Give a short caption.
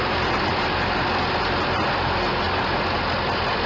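Vintage tractor engines running under load in a tractor pull, a loud, heavy drone.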